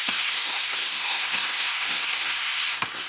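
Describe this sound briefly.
Onions, ginger-garlic paste and tomato chunks frying in a stainless steel skillet, sizzling, with a metal spoon clicking and scraping against the pan as they are stirred.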